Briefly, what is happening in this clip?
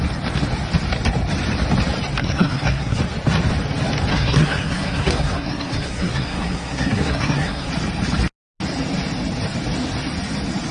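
Dog sled running over packed snow behind a husky team: a steady scraping hiss from the runners with light crackles, plus wind on the phone's microphone.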